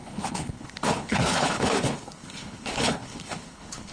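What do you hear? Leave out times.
Wood fire crackling in the firebox of a small titanium tent stove: irregular sharp pops and cracks.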